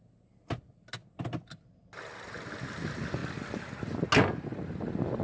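A few faint clicks in a quiet car cabin. About one and a half seconds in, the sound switches abruptly to wind buffeting the microphone outdoors, with one sharp knock about halfway through.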